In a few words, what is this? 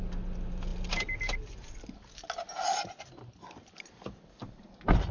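keys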